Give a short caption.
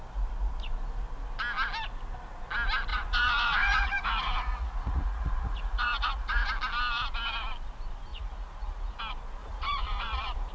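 A flock of geese honking in flight.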